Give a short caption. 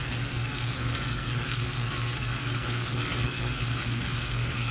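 Submerged arc welder running a weld pass under a blanket of granular flux: a steady hiss over a constant low electrical hum.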